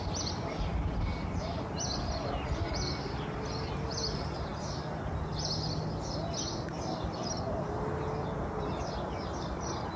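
Small birds chirping, short high calls repeating about once or twice a second, faint over a low steady outdoor rumble.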